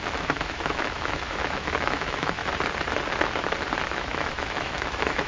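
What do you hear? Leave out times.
Steady rain, a dense, even patter of close raindrops.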